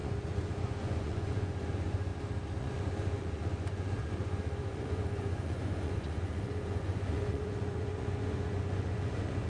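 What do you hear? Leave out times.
Steady engine and road noise heard from inside a vehicle cruising at highway speed.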